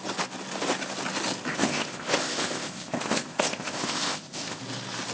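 Tissue paper crinkling and rustling in a run of short crackles as it is pulled off a gift-wrapped box, easing off near the end.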